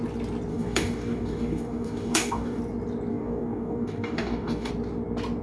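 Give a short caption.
Water being poured from a plastic water bottle into a blender jar packed with chopped cucumber and greens, over a steady hum.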